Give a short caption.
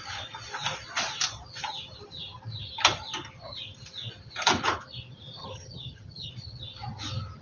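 Irregular sharp clicks and knocks from handling parts and cables inside an open desktop computer case, over faint bird chirping in the background.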